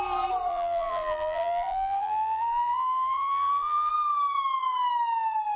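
Fire engine siren sounding a loud, slow wail. Its pitch falls for about two seconds, rises slowly for about three, then falls again.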